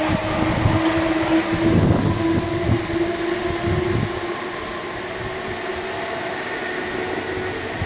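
South Western Railway electric multiple unit moving away, its traction motors giving a steady whine. Its wheels knock over rail joints through the first half, and the sound slowly fades as it recedes.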